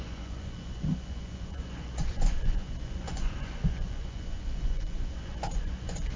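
A few faint, scattered computer mouse clicks over near silence.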